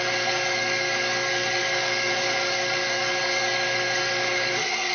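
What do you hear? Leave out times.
Sherline CNC mill machining Delrin with its rotary axis turning: a steady whine of the spindle and stepper motors.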